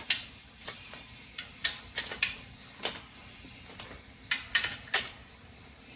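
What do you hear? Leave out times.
Hand socket wrench on a long extension clicking and ticking as intake manifold bolts on an LSX engine are run down by hand: short, irregular metallic clicks, some in quick bunches.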